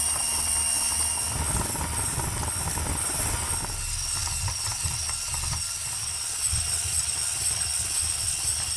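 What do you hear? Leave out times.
WS-15 turbofan scale model running, its fan and compressor blades spinning with a steady whirring hiss and high whine over a low hum.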